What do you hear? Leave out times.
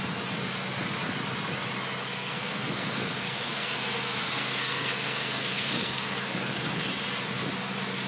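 Honey bees humming steadily over an open hive box.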